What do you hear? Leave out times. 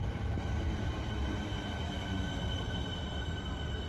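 Melbourne Metro electric suburban train rolling past along the platform: a loud rumble of wheels and running gear with a high, steady whine of several tones that slowly fades.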